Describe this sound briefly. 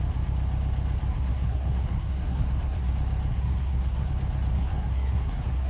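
A steady low hum, even and unchanging, with no distinct events.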